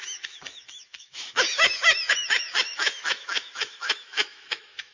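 A person laughing in a rapid run of 'ha-ha' pulses, about four or five a second, after a brief pause about a second in, fading away near the end.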